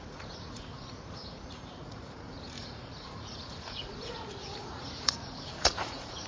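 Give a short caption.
Stray cat and kittens eating from plastic food containers: steady soft chewing and crunching of dry cat food.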